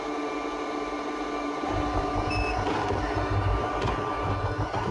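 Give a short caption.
ANNEW robot vacuum running in its focus (spot-cleaning) mode: a steady motor hum and whine.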